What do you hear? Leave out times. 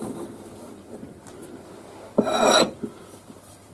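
Metal clanking and rattling as steel tools and square steel tubing are handled and set up in a machine vise, in five short bursts of clatter.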